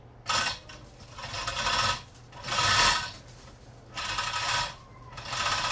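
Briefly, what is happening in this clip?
Manual chain hoist being worked by its hand chain to lower a heavy load.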